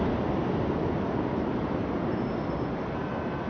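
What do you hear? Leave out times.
Trains passing on the railway below, heard from high above.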